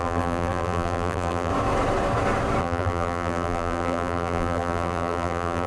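A loud, steady mechanical drone with a constant hum of several held tones, unchanging throughout.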